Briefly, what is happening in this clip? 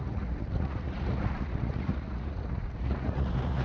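Wind buffeting the microphone of a camera mounted outside a moving car, over the car's tyre and road noise.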